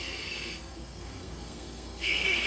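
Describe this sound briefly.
CNC lathe rough-turning a bar under coolant in a G71 roughing cycle: a steady high whine while the tool is in the cut.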